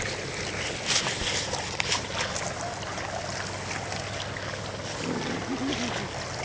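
Floodwater sloshing and trickling, with scattered knocks and rustles from a handheld camera being swung about, the sharpest about a second and two seconds in.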